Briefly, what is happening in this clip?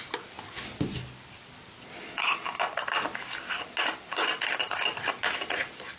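Zenit 12XP mechanical 35 mm SLR camera body being worked by hand: irregular mechanical clicks, rasping ratchet-like bursts and several sharp snaps.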